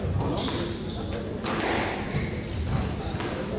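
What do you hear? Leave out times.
Squash rally.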